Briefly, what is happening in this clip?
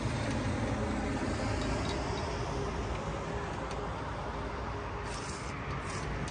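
Road traffic passing: vehicles go by one after another.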